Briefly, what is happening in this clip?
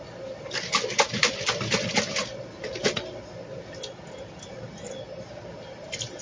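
Hands squeezing a wet, soapy sponge over a plastic tub of soaked sponges: squelching and crackling suds.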